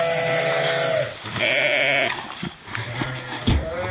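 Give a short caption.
Goats bleating.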